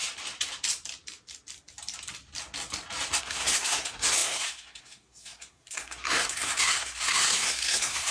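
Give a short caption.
Aluminium hair foils crinkling and crackling as they are folded around dyed strands and pressed flat against the head: an irregular run of sharp crackles with a couple of short pauses.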